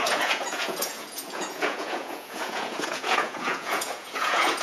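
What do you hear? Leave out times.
Two dogs at play with a squeaky toy hamburger.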